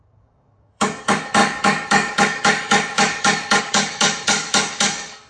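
Hand hammer peening a rivet on a copper pan's handle, the pan held over a metal stake: about sixteen quick, evenly paced ringing metal strikes, about four a second, then a brief clatter near the end.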